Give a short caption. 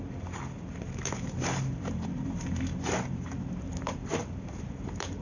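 Floam slime, clear-glue slime packed with tiny sand-like foam beads, being stretched and squeezed by hand, giving irregular crackles and a handful of sharper pops as the beads and air pockets squash.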